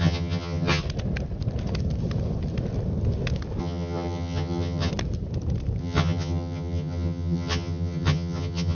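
A fire burning, with a steady low rumble and frequent irregular crackles and pops; the sharpest pop comes about half a second in.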